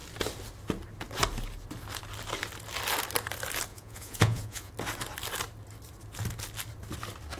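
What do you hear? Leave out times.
A cardboard trading-card hobby box is torn open, and its foil card packs crinkle and rustle as they are lifted out and stacked, with a few sharp taps among the irregular rustling.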